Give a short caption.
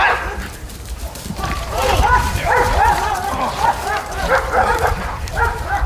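A police patrol dog, a Belgian Malinois, barking repeatedly in agitation at a training decoy.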